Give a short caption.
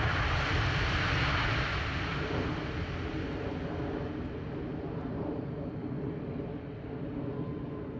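Boeing 737-800's CFM56-7B jet engines roaring on the landing rollout, most likely in reverse thrust.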